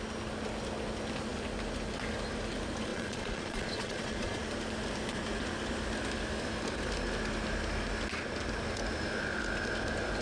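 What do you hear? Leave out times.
G-scale model trains running on outdoor garden track: a steady low hum with sharp clicks now and then from the wheels on the rails.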